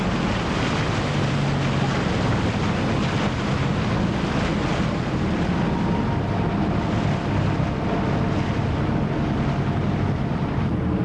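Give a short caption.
A boat's engine running with a steady low hum, under heavy wind buffeting the microphone and the wash of water.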